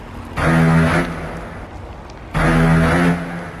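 Two loud bursts of a steady, low-pitched motor drone, the first about half a second long and the second over a second, each starting and stopping abruptly.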